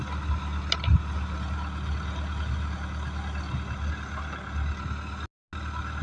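Diesel engine of a hydra mobile crane running at idle, a steady low hum, with one sharp click about half a second in. The sound drops out for a moment near the end.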